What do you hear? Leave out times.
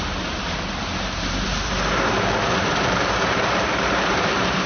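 Christ Genius Vitesse rollover car wash running: rotating brushes swishing against a car with water spray and the gantry's motors.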